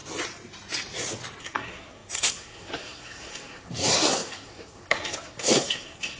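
Eating noodles with chopsticks: strands slurped and chewed, with a few sharp clicks, and a longer, louder slurp about three and a half seconds in.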